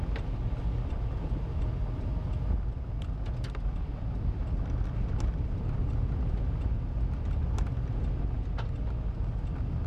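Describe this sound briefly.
Inside a car's cabin while driving over a rough, worn, partly gravel road: a steady low rumble of engine and tyres, with scattered light clicks and ticks throughout.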